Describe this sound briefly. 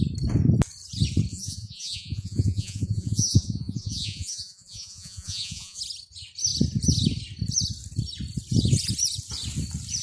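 Small songbirds chirping and twittering continuously.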